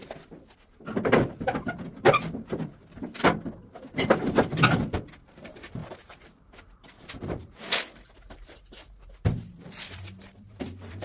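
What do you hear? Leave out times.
A loose steel cab door from a 1953 Chevy pickup being handled and offered up to the cab: three bouts of metal scraping, clunks and knocks.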